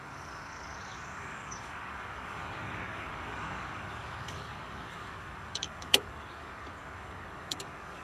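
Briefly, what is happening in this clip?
Scattered sharp metal clicks and clinks of a wrench and screwdriver working the terminal nuts of a garden tractor battery.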